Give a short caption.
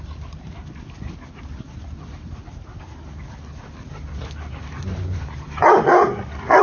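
Adult German Shepherd barking during play.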